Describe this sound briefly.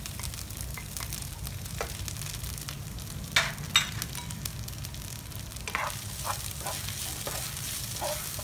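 Herb paste sizzling as it fries in a nonstick wok, over a low steady hum. A wooden spoon clicks and scrapes against the pan as it stirs.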